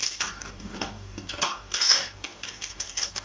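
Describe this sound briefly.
Metal spoon and utensils clinking and knocking against a stainless steel mixing bowl: a string of irregular light taps.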